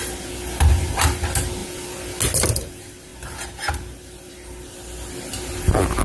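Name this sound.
faucet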